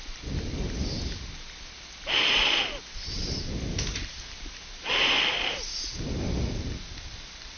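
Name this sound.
breathing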